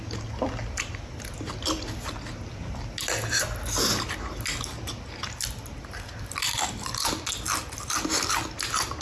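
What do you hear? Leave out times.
Close-miked soft chewing.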